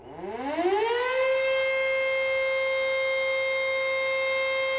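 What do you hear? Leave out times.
ACA Screamer S-2 rotating electromechanical outdoor warning siren being tested on its steady Full Alert signal.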